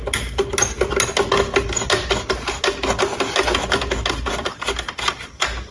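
A hand tool with a T20 Torx bit backing a screw out of a headlight assembly, giving a run of quick, irregular clicks several times a second.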